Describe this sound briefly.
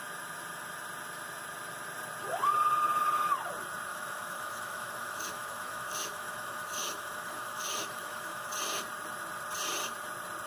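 Homemade CNC lathe starting up.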